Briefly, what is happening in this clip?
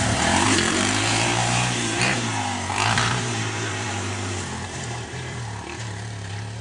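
Motocross dirt bike engine running and revving around a dirt track, its pitch rising and falling with each burst of throttle and gear change.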